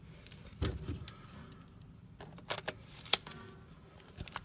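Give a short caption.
Scattered small metallic clicks and knocks from a camera lens and a Nikon camera body being handled and fitted together.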